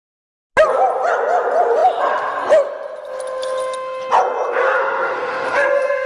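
A group of dogs barking and howling together, set off by a warning-siren test. It starts abruptly about half a second in, with sharp barks standing out over the held howls.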